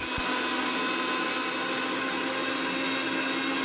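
Bajaj electric mixer grinder switched on and running steadily at one pitch, its blades grinding khosla seeds with onion and green chillies into a paste.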